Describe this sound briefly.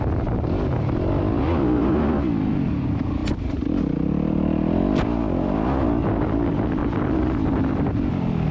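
Yamaha YZ250F 250 cc four-stroke single-cylinder motocross engine being ridden hard, its pitch constantly climbing and dropping with the throttle.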